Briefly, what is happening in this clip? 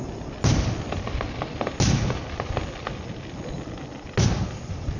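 Aerial firework shells bursting.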